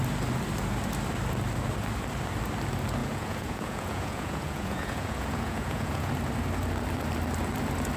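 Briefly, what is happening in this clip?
Light rain pattering on wet pavement, a steady hiss with scattered drips.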